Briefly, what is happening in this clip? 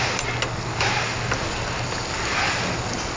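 Meat sizzling and popping on a grill grate over an open fire.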